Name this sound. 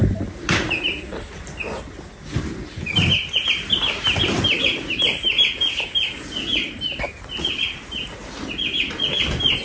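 kitten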